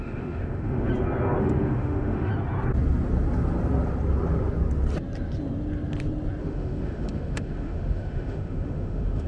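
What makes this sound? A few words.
engine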